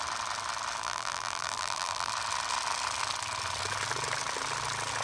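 DIY miniature diesel-engine water pump model running with a steady whine and a light rattle. About halfway through, its pitch steps up slightly as water starts gushing from the pump outlet and splashing onto the mud.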